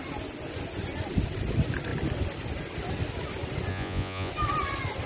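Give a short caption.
Steady high-pitched chorus of insects, with a fine rapid pulse, over a low uneven rumble.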